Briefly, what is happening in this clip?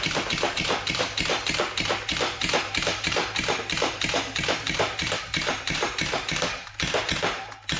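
MP40-style BB submachine gun firing in long rapid bursts: a fast, even clatter of shots.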